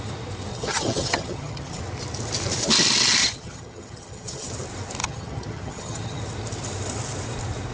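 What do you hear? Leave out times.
A leopard and a porcupine fighting in grass.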